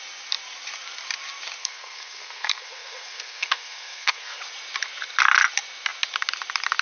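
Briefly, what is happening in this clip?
Hands working with dry glaze powder in a stainless steel bowl: paper bag rustling, a wire whisk scraping and ticking against the metal bowl as the powder is stirred, and scattered clicks of things being handled.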